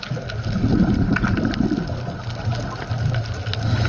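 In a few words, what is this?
scuba regulator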